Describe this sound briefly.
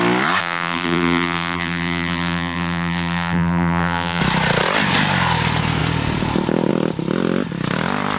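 Motocross bike engine revving hard and easing off again and again as it rides the track, its pitch climbing with each burst of throttle and dropping back on shifts and braking.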